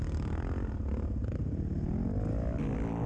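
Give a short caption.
Sport quad engines revving hard as the quads ride and race, the engine pitch climbing and dropping again and again with throttle and gear changes.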